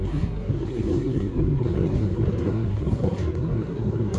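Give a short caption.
Inside an SMRT C151B metro train car: a steady rumble of the wheels on the rails, with the whine of the traction motors shifting in pitch and a few sharp clicks, as the train slows into a station.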